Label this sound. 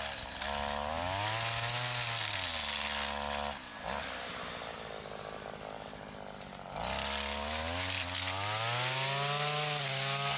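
brush cutter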